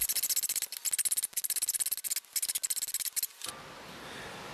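Hand file rasping across the sawn end of a steel threaded rod to take off the sharp burr, a fast run of short strokes that stops about three and a half seconds in.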